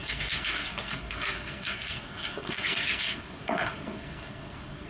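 Small cosmetic products and their packaging handled on a tabletop: a run of light clicks and clatters, then one louder knock almost four seconds in.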